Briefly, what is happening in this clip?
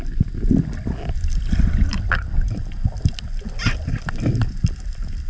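Underwater sound from a spearfisher's camera: water movement and low rumbling.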